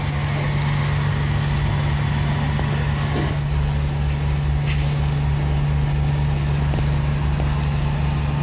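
A steady low hum with a faint background of shop noise.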